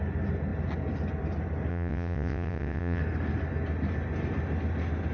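Freight train of boxcars rolling past: a steady rumble of steel wheels on rail with a few light clicks.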